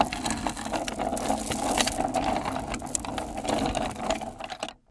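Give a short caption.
Metal hand meat grinder running, with a mass of small magnetic balls rattling and clicking as they feed through and spill out.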